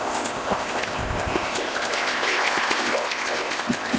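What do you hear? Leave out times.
Wind gusting over a rocky sea shore.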